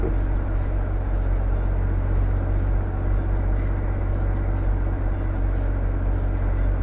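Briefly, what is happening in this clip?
Car cabin noise while driving: a steady low rumble of engine and tyres on the road, with a few faint knocks.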